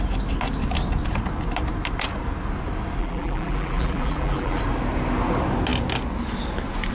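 Light scattered clicks and clatters of small hand tools being handled: a Torx screwdriver worked at the fog-light surround, then fished about in a plastic tool tray. The sharpest click comes about two seconds in, and two more near the end.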